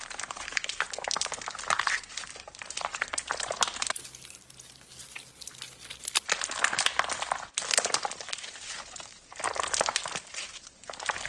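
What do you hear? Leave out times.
Clear slime packed with coloured gel beads being squeezed and kneaded by hand.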